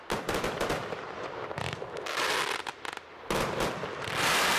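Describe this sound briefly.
Consumer compound firework battery (the VuurwerkTotal Partyraiser) firing continuously, shot after shot launching and bursting overhead.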